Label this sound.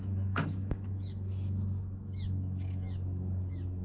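bird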